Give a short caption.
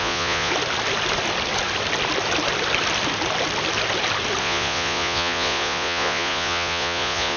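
Steady running water of a stream, an even rushing with no breaks.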